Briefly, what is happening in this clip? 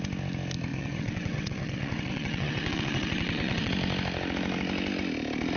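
Chainsaw engine idling steadily.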